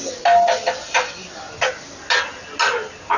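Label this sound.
spatula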